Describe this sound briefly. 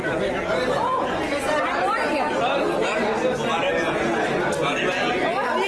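Crowd chatter: many people talking at once, the voices overlapping and indistinct.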